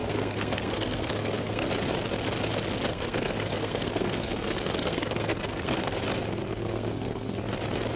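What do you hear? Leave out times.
Harley-Davidson V-twin running at cruising speed, its steady drone mixed with wind rushing over the microphone.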